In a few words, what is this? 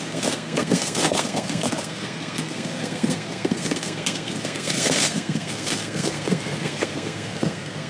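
plastic wrap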